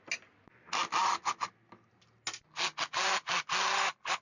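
Cordless drill driving a socket extension, run in about a dozen short trigger bursts of varying length, undoing the bolts that hold the bodywork around the radiator fan.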